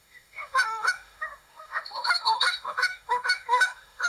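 A flock of geese honking: many short, overlapping honks, growing thicker about two seconds in.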